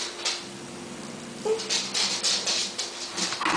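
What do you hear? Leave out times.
A domestic cat growling low from inside a plush cat-tree box, with scattered clicks and scrapes as it claws and bats at a plastic helmet.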